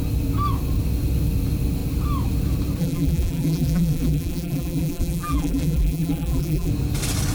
barn swallow nest ... open mic ... recorded in the vestibule of the volunteers hut called Tammy Noddy ... something to do with a Scottish moth ..? nest was over the water butt ... cassette to open reel to sdhc card ... bird calls from ... redshank ... linnet ... curlew ... common tern ... sandwich tern ... any amount of background noise ...